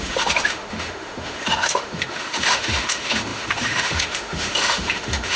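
Signal crayfish tipped from a stainless steel colander into a cooking pot and pushed along with a plastic spatula: an irregular clatter of shells clicking and scraping on the metal.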